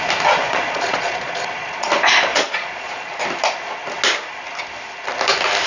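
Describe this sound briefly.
Scissors snipping through the cardboard and plastic of a toy's packaging, with sharp irregular clicks and rustling.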